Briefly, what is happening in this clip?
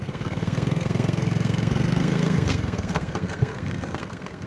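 Small motor scooter engine running while riding, with steady wind and road noise over the microphone.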